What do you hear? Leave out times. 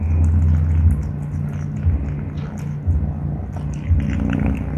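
Three-month-old kitten purring.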